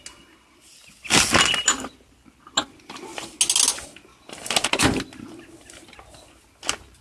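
Metal clinks and rattles of a half-inch drive ratchet, extension and oil filter cartridge socket being handled and fitted onto the filter cap, in four or five short bursts.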